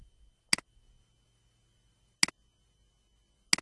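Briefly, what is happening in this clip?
Computer mouse button clicking.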